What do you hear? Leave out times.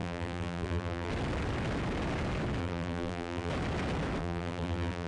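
Wind rumbling over the microphone of a moving motorbike.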